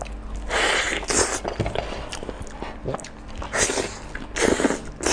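Wet mouth sounds of biting into and eating soft, creamy durian flesh, coming in several short bursts.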